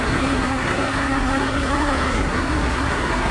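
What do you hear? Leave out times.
Bucket truck's engine running at idle with a steady hum.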